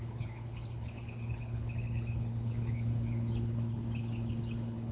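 Cessna light aircraft's engine and propeller droning overhead at a steady pitch, growing slightly louder towards the middle. Small birds chirp over the drone.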